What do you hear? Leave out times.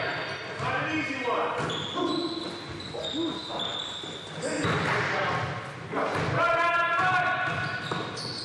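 A basketball bouncing on a hardwood gym floor as it is dribbled, with players' voices calling out, all echoing in a large gym.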